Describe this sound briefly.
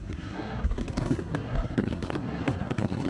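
Fireworks display.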